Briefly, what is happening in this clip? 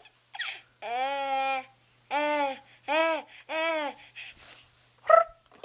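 A baby laughing in a string of short bursts, each rising and falling in pitch.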